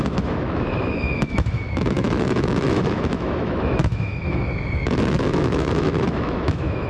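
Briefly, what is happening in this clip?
Castillo-style aerial fireworks barrage: many shells bursting in a dense, unbroken stream of bangs and crackle with no pauses.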